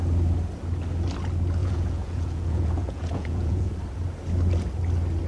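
Low rumble of wind buffeting the microphone, swelling and easing about once a second, with a few faint ticks.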